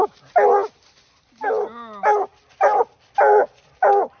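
A coonhound barking treed, reared up on its hind legs against the trunk: a steady run of about seven loud chop barks, roughly two a second, with a short wavering bawl running into one of them a little before the middle. It is the sign that the hound has a raccoon up the tree.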